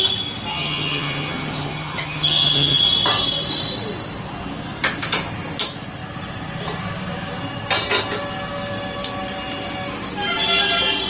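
Steady low hum of street traffic with a vehicle horn tooting several times. A few sharp clicks and knocks come around the middle as a gas-stove burner is worked.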